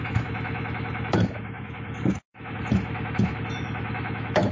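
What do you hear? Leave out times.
A steady engine drone.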